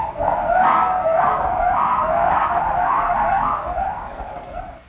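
Gibbon calling: a run of rising whoops, about two a second, that fades out near the end.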